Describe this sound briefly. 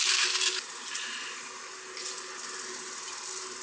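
Table knife scraping cream cheese across a bagel half.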